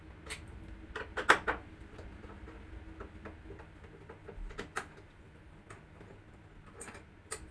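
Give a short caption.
Scattered clicks and knocks of hands and a screwdriver working the plastic top panel of a washing machine loose, some in quick little clusters, over a faint steady hum.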